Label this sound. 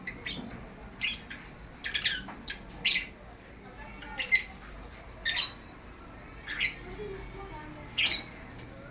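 lovebird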